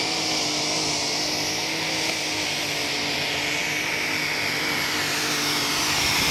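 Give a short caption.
Unlimited super stock pulling tractor's engine at full throttle down the track, its pitch climbing slowly and steadily.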